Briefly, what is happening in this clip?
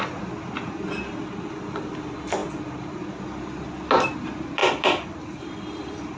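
A handful of short, sharp plastic clicks from a whiteboard marker's cap being worked off and on.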